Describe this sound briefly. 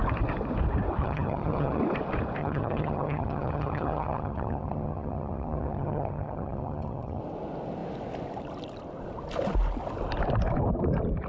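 Whitewater rushing and splashing around a kayak running a rapid, heard from a camera on the boat.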